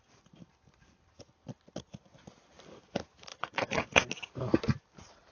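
Small dug-up hinged metal tin being worked and pried open by hand: a run of irregular clicks and scrapes of metal, sparse at first and densest and loudest about three to five seconds in.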